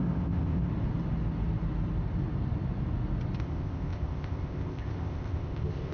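Steady low rumble of a car's engine and tyres on the road, heard from inside the moving car, with a few faint light ticks about midway through.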